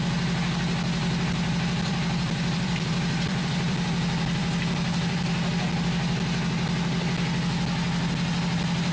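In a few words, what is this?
boat engine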